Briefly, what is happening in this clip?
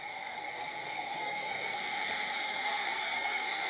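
Commuter electric train passing close by at speed.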